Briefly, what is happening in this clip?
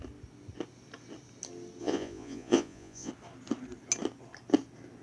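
Sticks of Cra-Z-Art chalk being bitten and chewed close to the microphone.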